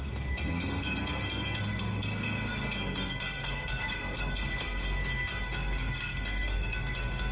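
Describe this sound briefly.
Railroad train rumbling.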